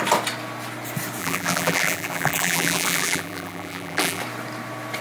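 Cardboard and foam packing being handled: a few sharp knocks, with a noisy scraping rustle lasting under a second about two and a half seconds in.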